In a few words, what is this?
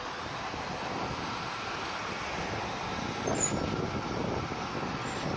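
tram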